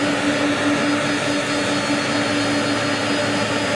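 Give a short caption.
Engines of a wide-body jet airliner running at taxi power as it rolls past: a steady rush with a constant whine.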